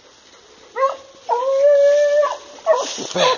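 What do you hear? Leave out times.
Hunting dog baying on a paca's trail.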